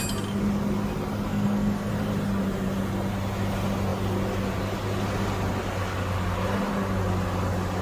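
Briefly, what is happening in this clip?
Heavy earthmoving equipment's diesel engine running steadily under load.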